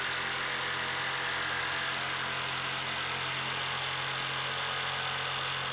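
Electric jigsaw running steadily as its blade cuts through a thick wooden board, stopping near the end.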